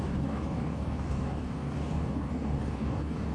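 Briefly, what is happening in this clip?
Cessna 150H's four-cylinder Continental O-200 engine and propeller running steadily at low power as the plane rolls on the ground, heard inside the cabin.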